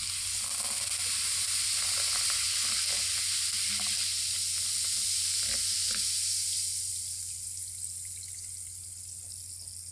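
Carbonated cider soda poured into a bowl over gummy sweets, fizzing. The fizz starts suddenly, stays strong for about seven seconds, then dies away slowly as the foam settles.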